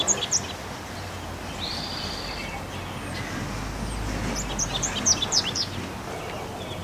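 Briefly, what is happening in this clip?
Small songbirds calling.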